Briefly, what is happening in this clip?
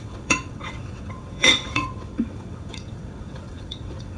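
Metal spoon clinking against a ceramic soup bowl and plate while eating: several short, sharp clinks at uneven intervals.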